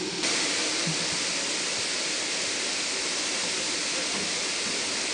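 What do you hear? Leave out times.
Steam hissing from a standing GWR Prairie tank locomotive.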